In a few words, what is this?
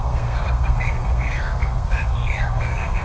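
bird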